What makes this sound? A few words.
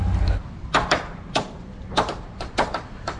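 boat engine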